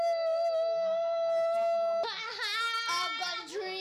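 A young girl's voice holding a long, high sung note for about two seconds, then wavering up and down and settling on a lower held note near the end.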